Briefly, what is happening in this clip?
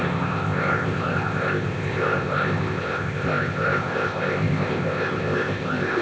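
1998 Kawasaki SXi Pro stand-up jet ski's two-stroke twin engine running under way.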